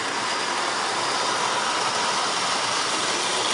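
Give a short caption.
Model railway trains running round the layout.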